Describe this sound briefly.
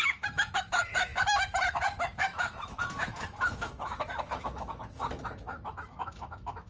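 Long-tailed chickens clucking in quick, busy runs.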